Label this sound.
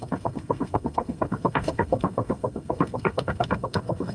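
tapping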